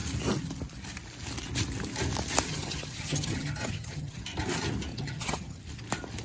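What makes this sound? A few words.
footsteps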